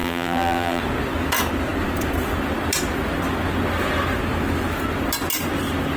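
A metal spoon clinking against a steel plate: four sharp clinks, the loudest about a second in, another a second and a half later, and two close together near the end.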